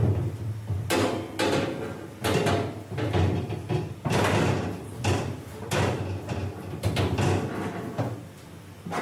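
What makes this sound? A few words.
metal frame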